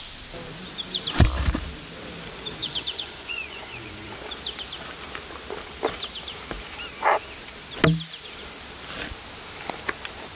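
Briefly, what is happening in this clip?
Forest ambience with birds giving short, high chirps again and again, broken by three sharp, loud impacts.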